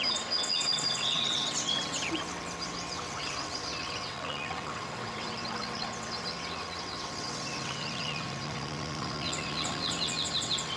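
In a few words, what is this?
songbird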